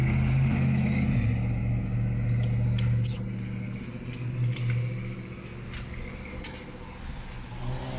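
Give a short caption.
An engine running.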